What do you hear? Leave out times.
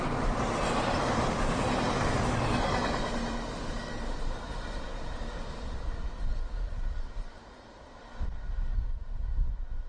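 Double-stack intermodal freight cars rolling past on the rails, their wheels clattering over the track.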